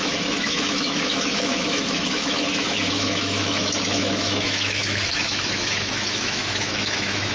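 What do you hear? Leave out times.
Washing machines running mid-wash: soapy water sloshing and churning in a front-loader's drum and in an impeller (turbine) top-loader, over a steady motor hum.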